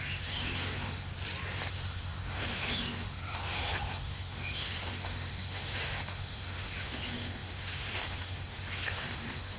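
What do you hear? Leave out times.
Steady high-pitched trill of field crickets.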